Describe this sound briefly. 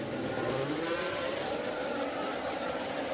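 A full field of Formula 1 cars, each with a 1.6-litre turbocharged V6 hybrid engine, accelerating hard from a standing start, many engine notes overlapping and climbing in pitch as they pull away.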